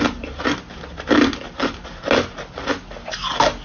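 Hard clear ice cubes being chewed with the mouth closed: a steady run of crunches, about one every half second, the loudest a third of the way in and just past halfway.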